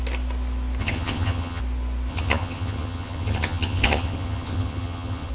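Typing on a computer keyboard: a string of irregular key clicks as a password is entered, stopping about four seconds in. A steady low electrical hum runs underneath.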